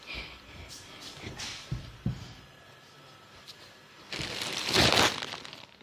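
Rustling of a cloth dupatta being handled close to the microphone, with a couple of soft knocks about one and a half seconds in and a longer, louder burst of rustling near the end.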